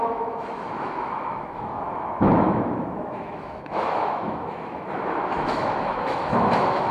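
Thumps and knocks in a large plywood airsoft arena, with one loud thump about two seconds in and more knocks later, over a steady background din from the hall.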